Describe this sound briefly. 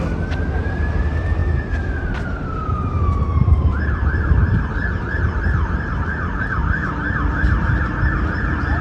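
Emergency vehicle siren in city traffic.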